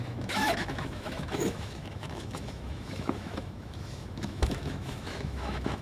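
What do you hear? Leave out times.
A fabric bag being handled.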